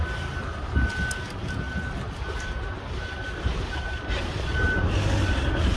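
A large vehicle's reversing alarm, most likely the coach's, beeping steadily in one high tone about once every three-quarters of a second, over the low rumble of street traffic.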